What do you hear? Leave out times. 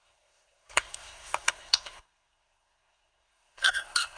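A car tyre rolling over and crushing a run of different objects, each short clip cut off abruptly with silence between.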